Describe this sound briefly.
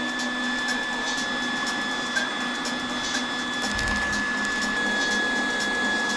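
Electric Lilo air-bed pump running steadily, blowing air into a charcoal fire with a constant whine and rush of air. Faint crackling from the burning charcoal ticks over it.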